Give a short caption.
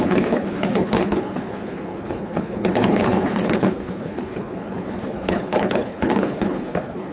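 Midnight New Year fireworks going off across a city: a continuous dense crackle with frequent loud sharp bangs that come in clusters.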